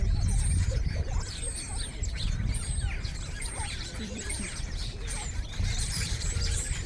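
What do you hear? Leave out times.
A flock of small songbirds perched in a bare tree, calling together in a dense chorus of short high chirps and whistles. A low rumble runs underneath.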